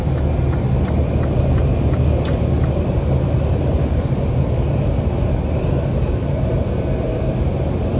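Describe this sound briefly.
Steady low engine drone and tyre noise inside the cab of a tractor-trailer cruising at highway speed.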